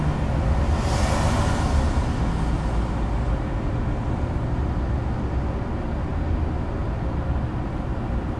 W 125 St/12 Av, New York, NY, USA - Inside a water pipe on Riverside Drive Viaduct 2
Sounds of Riverside Drive Viaduct recorded by placing a zoom h6 inside a water pipe.
10 November 2019, 13:50